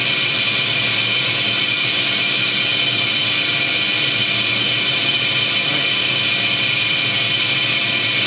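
Extrusion blow molding machine for HDPE bottles running: a steady, unchanging mechanical whir with a hiss over it.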